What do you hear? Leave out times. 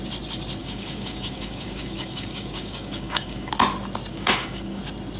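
Handheld twist spice grinder grinding seasoning into a bowl: a fast, fine crackle in two long runs, with a few sharp knocks between them.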